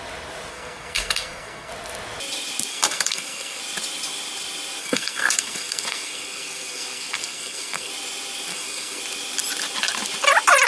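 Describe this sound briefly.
Workbench handling sounds: scattered sharp clicks of a self-adjusting wire stripper and hand tools.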